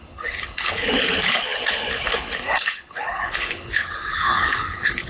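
Plastic child-resistant cap on a methadone take-home bottle being twisted and pushed by hand, giving a run of irregular sharp clicks and scrapes; the cap is stuck.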